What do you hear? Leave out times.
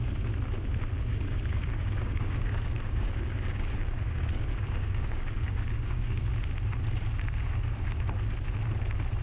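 Wind buffeting a GoPro Hero 11's microphone while riding a mountain bike: a steady low rumble under an even rushing noise from the moving bike and its tyres on the trail.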